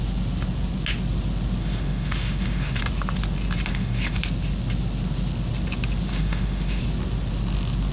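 Origami paper being handled and folded into a triangle: faint crinkles and light taps of the paper, with one sharp click about a second in, over a steady low hum.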